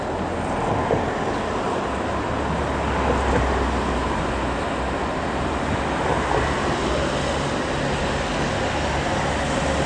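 Steady engine roar with a deep rumble underneath, cutting off suddenly near the end.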